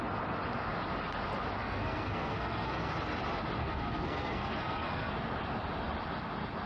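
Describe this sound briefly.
City buses driving past, their engines running amid traffic noise, in several takes that each break off abruptly.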